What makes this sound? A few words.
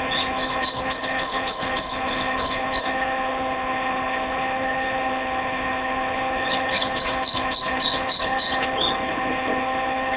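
duckling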